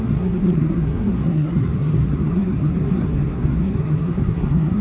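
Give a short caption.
Jet airliner's engines idling during taxi, heard inside the cabin: a steady low drone with a constant tone running through it.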